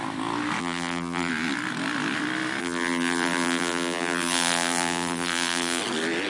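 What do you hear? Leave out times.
Motocross bike engines, including a Yamaha YZ250F four-stroke, revving on the track.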